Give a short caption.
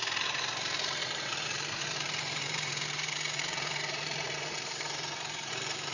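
Electric scroll saw running, its reciprocating blade cutting through thin wood with a steady rasping buzz over a low motor hum.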